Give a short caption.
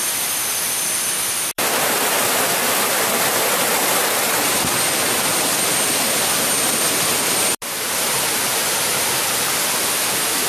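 Steady rush of a rocky rainforest stream's flowing water.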